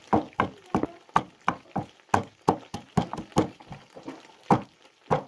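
A wooden pestle pounds garlic cloves in a small wooden mortar, making a steady run of dull knocks about three a second. The strokes ease briefly about three and a half seconds in.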